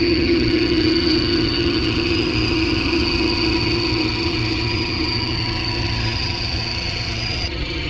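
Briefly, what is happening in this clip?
Electric RC helicopter (Align T-Rex 600 ESP under a Hughes 500E scale body) in flight: a steady whine of the motor and spinning rotors.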